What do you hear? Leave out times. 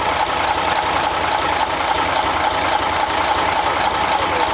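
Scania 141's 14-litre V8 diesel idling steadily, close up at the open engine bay, with an even, rhythmic beat.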